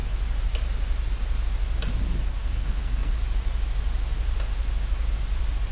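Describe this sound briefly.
Steady low electrical hum with hiss, and faint scattered taps of a stylus on an interactive touchscreen board as small circles are drawn, about half a dozen over the stretch.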